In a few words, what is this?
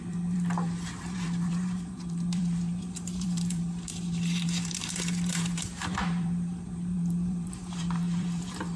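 foil pan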